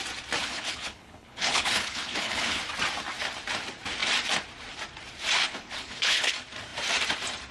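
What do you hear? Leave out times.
Plastic sheeting and bubble wrap crinkling and rustling in irregular bursts as they are pulled and unwound off a canvas.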